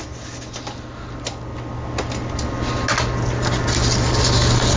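A 5.25-inch floppy disk being swapped into a Compaq Portable III's drive, with a few sharp clicks as it goes in and the drive is closed. Then a steady low hum builds louder as the machine tries to boot from the startup disk, and cuts off suddenly at the end.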